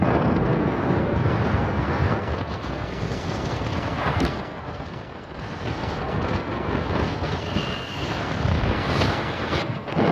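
Wind buffeting the microphone of a phone held out from a moving motorcycle: a loud, uneven rumbling rush that swells and dips.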